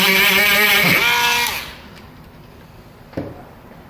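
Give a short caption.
Small handheld 12 V rotary tool whining with its tip against a battery cell's aluminium tab, the pitch wavering and dipping as it bites.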